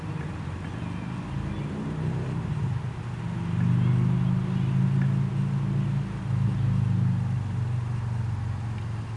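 Low engine rumble, as of a distant motor vehicle, swelling about three and a half seconds in and easing off near the end.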